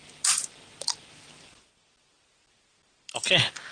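Two sharp computer clicks about half a second apart, the second fainter, from keyboard or mouse as a login is submitted. Near the end comes a short sound that falls steeply in pitch.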